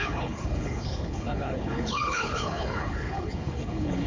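Children's voices calling out among zoo visitors, two short high-pitched bursts, the louder one about two seconds in, over a steady background hum.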